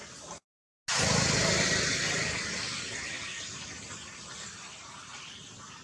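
A motor vehicle going by, loud just after a brief cut-out in the sound about half a second in, then slowly fading away.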